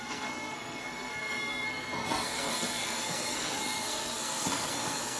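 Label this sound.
tap water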